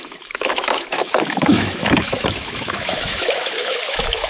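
Water splashing and sloshing in a hole in river ice as a plastic bottle tied to a fishing line is pulled up, with a few knocks from handling. Water then runs off the bottle as a steady rush and stops suddenly about three and a half seconds in.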